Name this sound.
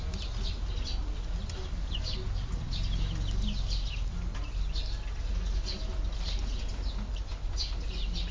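rooster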